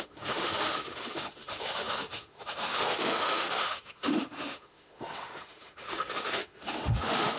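Plastic medicine packets crinkling and rustling in irregular bursts as the paper name labels are torn off them, with a soft low bump about three-quarters of the way in.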